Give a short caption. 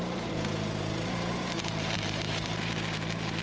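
Arc welding on a steel irrigation pivot pipe: the steady crackle of the arc, with a constant low machine hum underneath.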